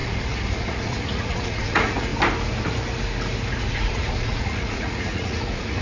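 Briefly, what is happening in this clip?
Aquarium water running steadily, a continuous trickle with a low hum, typical of a tank's filter.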